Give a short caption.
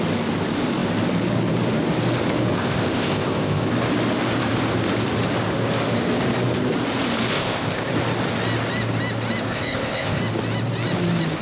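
Outboard-powered center-console boats running through choppy inlet water: a steady low engine drone under the splash and rush of the hulls through the waves, with wind buffeting the microphone.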